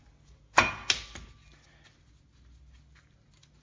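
Two sharp metal clinks about a third of a second apart, the first with a brief ring, from a brake caliper and its guide-pin bolts being fitted by hand. Faint small ticks of handling follow.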